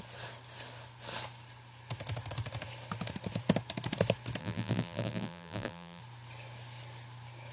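Typing on a computer keyboard: a quick, irregular run of key clicks starting about one and a half seconds in and lasting about four seconds, over a steady low hum.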